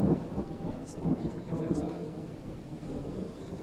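Wind buffeting a phone's microphone: an uneven, gusty low rumble, strongest in the first half second.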